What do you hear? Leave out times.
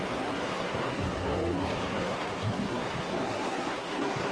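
Steady rushing wash of sea water at the foot of the cliff.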